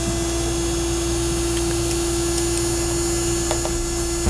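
Steady faint electrical hum holding one even tone, with a single light metallic click of the small hex wrench on the collar near the end.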